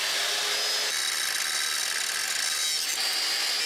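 Angle grinder running under load, its disc grinding down a rusted-out steel stud on a car's underbody. The sound is a steady, loud grinding noise with a high whine that shifts in pitch a few times as the pressure changes.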